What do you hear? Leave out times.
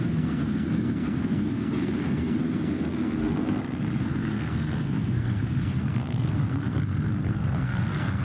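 A field of motocross motorcycles racing together, many engines revving and running at once, loud throughout.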